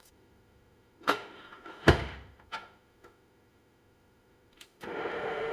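A few sharp knocks and clicks, the loudest about two seconds in, as the stand mixer's head is lowered onto its bowl. Then, about four and a half seconds in, the Oxone stand mixer's motor starts and runs steadily, turning the dough hook through the flour.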